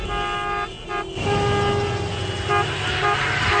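Car horns honking in stalled city traffic: a couple of blasts, one held for about a second, then a series of short toots near the end, over a low hum of traffic.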